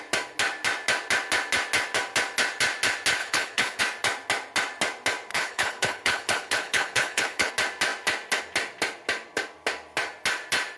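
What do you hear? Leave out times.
Blacksmith's power hammer striking red-hot steel held in tongs.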